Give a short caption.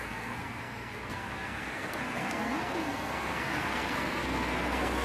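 A motor vehicle going by on a road. Its noise builds steadily and is loudest.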